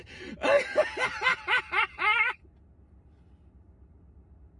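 A man laughing hard: a quick run of about eight high-pitched, breathy laughs that climb in pitch and stop about two and a half seconds in, leaving only a low steady hum.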